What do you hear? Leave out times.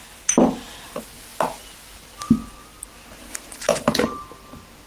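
Light, irregular clicks and taps of kitchen utensils and containers against a glass mixing bowl as spices are added, about ten in all.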